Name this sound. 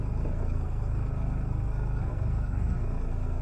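excavator engine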